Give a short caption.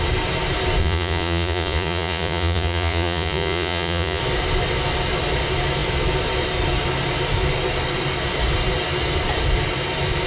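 Glassblowing bench torch burning steadily, a constant rushing noise with a rumbling low end and a faint steady hum beneath it.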